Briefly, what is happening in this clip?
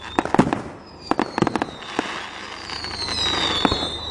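Fireworks going off: an irregular run of sharp bangs and pops, with several high whistles that fall slightly in pitch as shells rise.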